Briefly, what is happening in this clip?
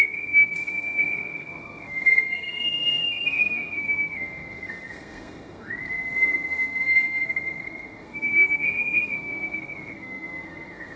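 A person whistling a tune in several phrases of short held notes that step up and down in pitch. Some phrases open with a quick upward slide into the first note, and there are short pauses between phrases.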